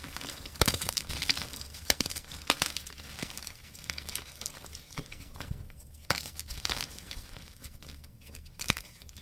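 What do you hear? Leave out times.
Chunks of dyed gym chalk (magnesium carbonate) being crushed and crumbled.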